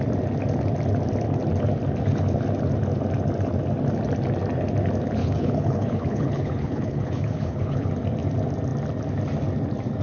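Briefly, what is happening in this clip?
Tomato sauce with kefta meatballs simmering in a clay tagine, bubbling steadily.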